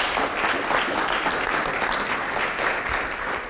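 Audience applauding, many hands clapping in a dense patter that fades out near the end.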